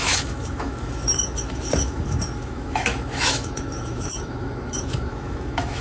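A spatula scraping and sliding across a nonstick frying pan as pancakes are lifted off, in several short strokes, with a few light knocks against the pan.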